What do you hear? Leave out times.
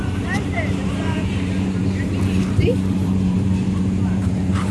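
An engine running steadily at idle, a low even hum that holds the same pitch throughout, with faint voices in the background.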